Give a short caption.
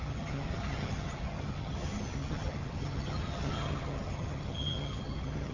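Freight cars of a manifest freight train rolling past: a steady low rumble of steel wheels on rail.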